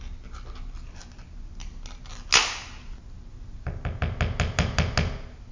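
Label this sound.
knife chopping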